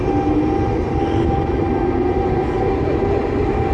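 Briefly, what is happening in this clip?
Electric regional train of a Trenord E464 locomotive and double-deck coaches moving off through a station: a steady rumble of wheels on rail with a motor whine that rises a little in pitch as it gathers speed.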